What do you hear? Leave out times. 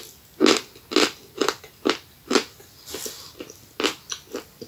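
Crunching and chewing of a dry chunk of Akbulak edible chalk, bitten off close to the microphone.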